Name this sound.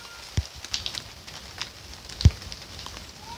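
clicks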